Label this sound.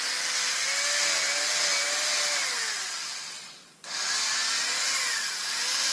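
electric scissors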